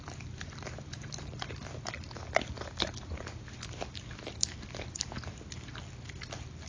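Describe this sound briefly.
A dog licking and smacking peanut butter off a metal spoon: a steady run of quick, faint wet clicks and smacks, with a few louder ones.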